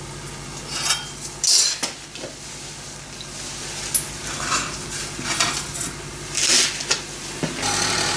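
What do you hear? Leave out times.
A steel powder-coating fixture holding a hairpin table leg is handled and loaded into a benchtop electric oven.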